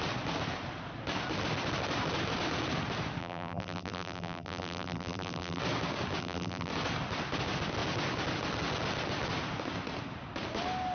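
Aerial fireworks display, many shells bursting in rapid succession so that the booms and crackles run together without a break. A brief whistle comes near the end.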